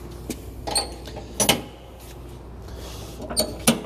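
A handful of sharp metallic clicks and clinks, some ringing briefly, as the gauge-wheel locks on a John Deere AutoConnect 60D mower deck are set. A steady low hum runs underneath.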